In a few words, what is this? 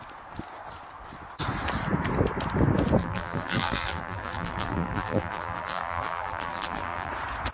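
footsteps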